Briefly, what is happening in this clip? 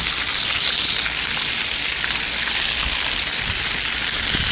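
Splash-pad fountain jets spraying and pattering onto wet concrete.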